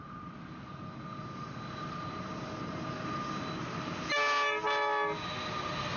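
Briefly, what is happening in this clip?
Pacific National NR class diesel-electric locomotives approaching and passing, their rumble growing louder.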